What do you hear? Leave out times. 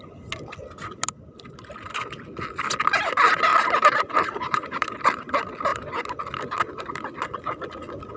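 Water splashing and lapping against a small outrigger boat as it is paddled, with scattered knocks against the hull.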